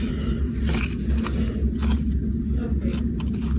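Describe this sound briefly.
Collector's Choice baseball cards being handled.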